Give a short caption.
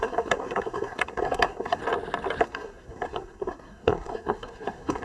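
Sailing yacht under way, heeled over.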